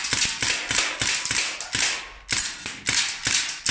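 Crosman SBR CO2 BB rifle firing rapid semi-automatic shots, about three a second, each a sharp crack with a short gas hiss as the blowback action cycles.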